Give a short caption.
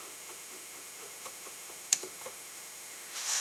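Screwdriver turning screws into the diaphragm cover of an AC dual-action mechanical fuel pump, a run of faint light ticks.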